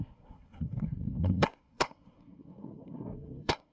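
Three pistol shots: two in quick succession about one and a half seconds in, then a third a little under two seconds later, fired during a timed run-and-gun drill.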